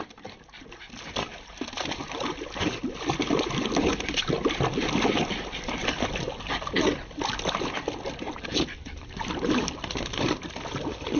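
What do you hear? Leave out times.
Jack Russell terrier digging with its front paws in water in a plastic tub: continuous choppy splashing and sloshing, with a few brief lulls.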